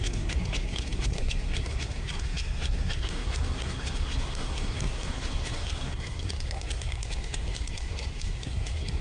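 Spinning reel being cranked, giving a rapid, even ticking as the line is wound in, with a pause about halfway through, over a low steady rumble.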